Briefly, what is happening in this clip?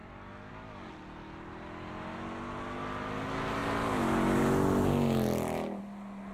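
Ram 1500 TRX's supercharged V8, through an AWE 0FG exhaust, accelerating hard past on a fly-by.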